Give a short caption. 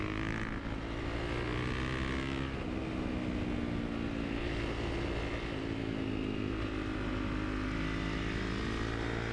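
Honda CRF450R single-cylinder four-stroke engine through a Yoshimura RS-12 titanium exhaust under way, its pitch climbing and dropping again and again with the throttle.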